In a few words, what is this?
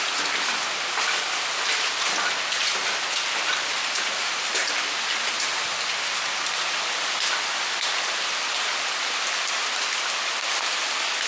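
rain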